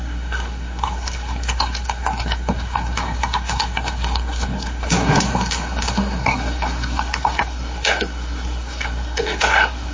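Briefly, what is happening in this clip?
Light taps and clinks of kitchen utensils on a glass bowl and a metal pot, with a steady low hum underneath.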